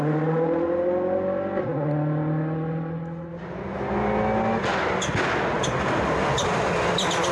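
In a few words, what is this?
rally car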